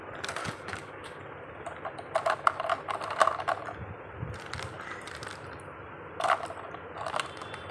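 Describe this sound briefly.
Plastic marker pens, pens and scissors being put one by one into a paper pen holder on a tabletop: irregular clicks and clatters.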